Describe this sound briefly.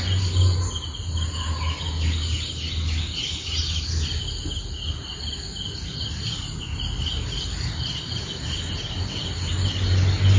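Steady insect chirring, high and continuous, over a low rumble that swells and fades, with a few faint knocks.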